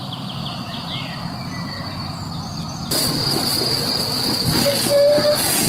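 Crickets chirring steadily in a meadow. About halfway through, a louder rustling swish joins in.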